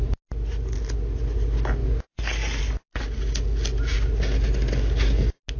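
Paper-craft sounds in quick cuts: a marker scratching across paper, paper being handled, and scissors snipping paper, over a steady low hum and broken by several brief silences.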